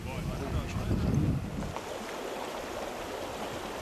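Wind rumbling on the microphone with faint voices over it. About halfway through it gives way abruptly to a steadier, thinner hiss.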